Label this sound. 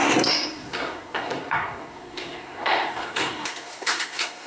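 power drill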